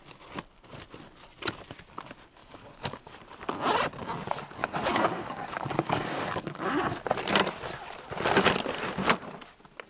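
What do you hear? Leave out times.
A nylon gear bag being unzipped and rummaged.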